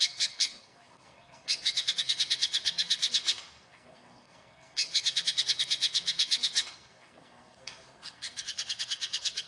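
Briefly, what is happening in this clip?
Little spiderhunter (pijantung pisang) singing in bursts of very fast, harsh repeated high notes.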